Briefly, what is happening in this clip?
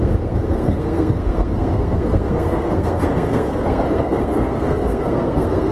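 R68A subway car running along the track: a loud, steady rumble of wheels on rails, heard from inside the car.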